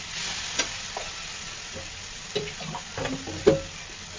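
Vermicelli and spiced onion-tomato masala frying and being stirred in a non-stick pan with a metal spatula: a soft steady sizzle with scraping and scattered clicks of the spatula on the pan, the sharpest a little over three and a half seconds in.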